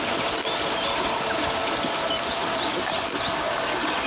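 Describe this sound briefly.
Plains zebras moving off through dry grass and brush.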